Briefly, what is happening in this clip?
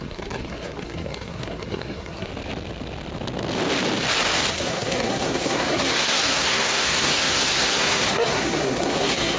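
Freefall wind rushing over a skydiver's head-mounted camera microphone.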